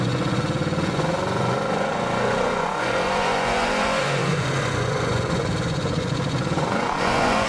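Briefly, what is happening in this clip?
1970 Honda CB350's parallel-twin engine running just after starting.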